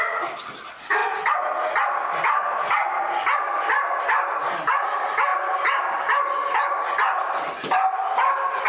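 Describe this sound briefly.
Pit bull barking and whining frantically in a near-continuous high-pitched stream, the outburst of a dog that is reactive to other dogs.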